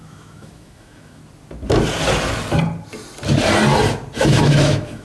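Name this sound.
drawer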